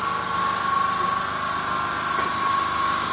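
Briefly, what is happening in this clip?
A steady mechanical drone with a high, even whine over a low rumble, like a motor or fan running continuously, with a few faint ticks.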